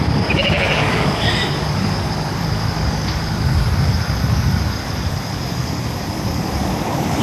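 Distant sheep bleating: a couple of short calls about half a second in and one wavering call near the end, over a steady low rumble of wind on the microphone.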